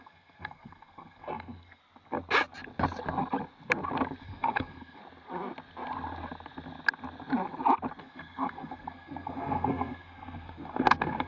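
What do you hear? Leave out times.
Muffled underwater sound through a speargun-mounted camera's waterproof housing.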